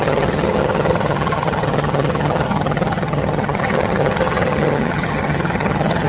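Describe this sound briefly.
Helicopter hovering low, its rotor and engine loud and steady.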